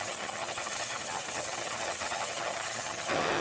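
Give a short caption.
Top Fuel dragsters' supercharged nitromethane V8 engines idling steadily at the starting line.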